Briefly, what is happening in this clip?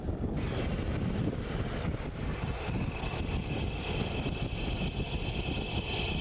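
Wind buffeting the microphone, with the whine of 1:16-scale RC tanks' electric drive motors and gearboxes as they work over a steep dirt hill.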